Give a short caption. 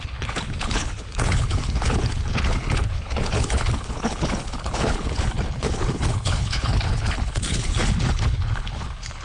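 Wind buffeting the microphone in a steady low rumble, with frequent clicks and knocks as a steel drop-bar bike on 30 mm tyres rattles over the rocks and dirt of a rough single track.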